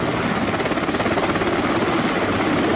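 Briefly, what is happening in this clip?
MH-60S Sea Hawk helicopter's twin turboshaft engines and rotor running as it hovers with an underslung load, a dense steady noise.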